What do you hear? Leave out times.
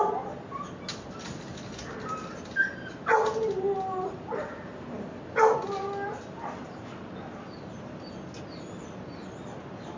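Dogs in shelter kennels barking.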